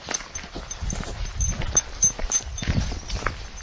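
Footsteps of people and a small dog walking on a gravel track: irregular crunching steps close by, with a low rumble underneath.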